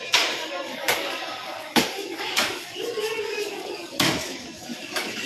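Shopping-arcade ambience: background voices and shop noise, with sharp clicks and knocks every second or so.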